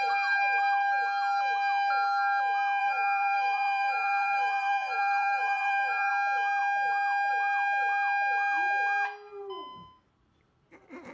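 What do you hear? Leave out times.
ADT Safewatch Pro 3000 burglar alarm siren sounding for the basement door zone: a steady high tone under a rapidly repeating rising-and-falling wail.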